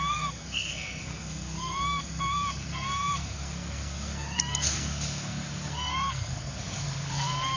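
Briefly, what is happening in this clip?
A baby long-tailed macaque giving a dozen or so short, high coo calls that rise and fall, some in quick runs of three. A low steady hum runs underneath.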